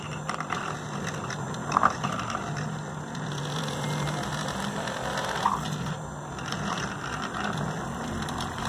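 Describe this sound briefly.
Electric drill running as it bores a hole through a plastic PVC end cap, with a couple of brief louder catches of the bit.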